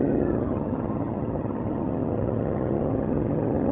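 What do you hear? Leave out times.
Trail motorcycle engine running while riding a rough stone track.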